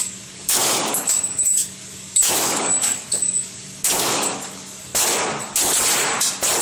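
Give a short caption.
.40-calibre Taurus pistol firing single shots, echoing in an indoor concrete range.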